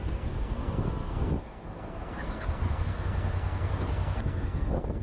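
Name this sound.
motorcycle engine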